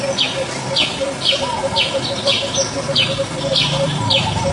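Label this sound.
monkey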